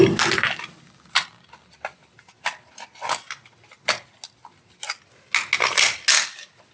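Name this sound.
pistol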